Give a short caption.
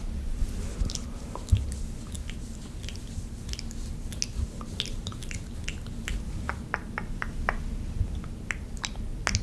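Close-miked wet mouth sounds from licking a camera lens: rapid tongue clicks and smacks.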